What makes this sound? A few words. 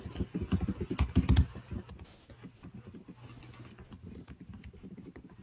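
keyboard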